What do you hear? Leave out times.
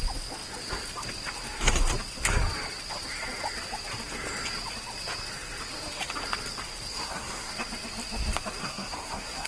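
Backyard chickens clucking softly now and then.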